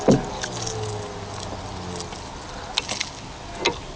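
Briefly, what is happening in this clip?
Handling noises in a fishing kayak while a white bass hangs on the line: scattered clicks and knocks.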